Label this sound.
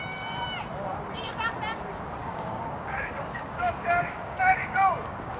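shouting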